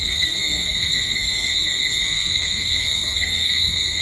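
Steady, high-pitched chorus of evening insects trilling at a few pitches without a break.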